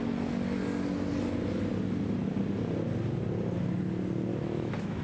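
A vehicle engine running steadily close by, its pitch wavering slightly, with a sharp click about five seconds in.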